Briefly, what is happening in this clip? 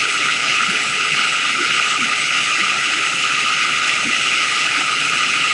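Steady, quiet background hiss.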